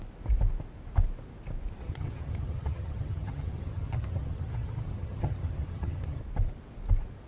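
A hiker's footsteps on a rocky dirt trail, in a steady walking rhythm of about one and a half steps a second. Each step is a dull thump with a light crunch of gravel and grit.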